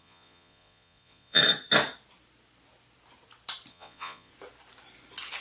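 Mostly near silence. About one and a half seconds in, a woman who has just sipped a drink makes a short two-part throat noise. Later come a few faint crinkles of the checkered paper basket liner as the fries and fish sandwich are handled.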